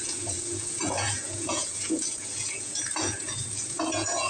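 A metal spoon stirring and scraping chopped coconut and dried red chillies around a dry, oil-free pan. It makes repeated short scrapes about once a second over a steady faint hiss, as the ingredients are dry-roasted.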